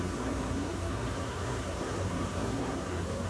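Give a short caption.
Interior of a rubber-tyred automated people-mover train running steadily through a tunnel: an even rumble and hiss of travel, with a couple of faint steady whining tones.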